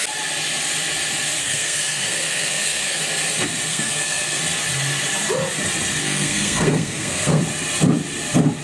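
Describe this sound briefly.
Andrew Barclay 0-4-0 saddle-tank steam locomotive (No. 2217 of 1947) hissing steam steadily.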